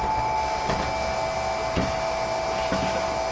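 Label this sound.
electrical hum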